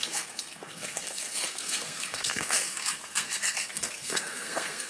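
Two young puppies lapping milk from a metal bowl: a run of quick wet licking clicks and slurps, with one louder click about two and a half seconds in.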